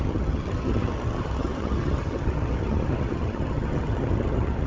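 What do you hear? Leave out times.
Steady wind rush on the microphone over motorcycle engine and tyre noise while riding at highway speed.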